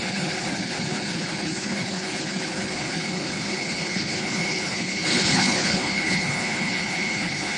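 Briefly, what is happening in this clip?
Compact track loader running with a Bobcat SG60 stump grinder driven by its hydraulics, a steady machine whine made of several tones.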